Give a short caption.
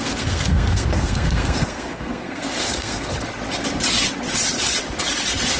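Craft knife cutting and scoring a thermocol (expanded polystyrene foam) disc: continuous scratchy rubbing strokes of the blade through the foam.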